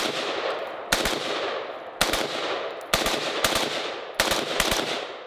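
Franklin Armory AR-15 in 5.56 NATO fired with its binary trigger in binary mode: about eight quick pairs of shots, one on the trigger pull and one on the release, each pair followed by a long fading echo.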